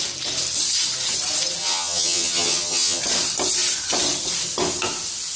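Wooden spatula stirring and scraping thick chilli masala frying in oil in a nonstick pan: a steady sizzle with repeated scraping strokes. The sizzle cuts off suddenly near the end.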